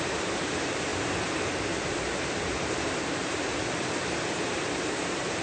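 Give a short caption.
Heavy rain pouring steadily onto a street and rooftops: a dense, even hiss.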